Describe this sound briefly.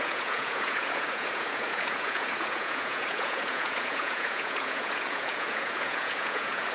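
Running water of a small woodland stream, a steady rush.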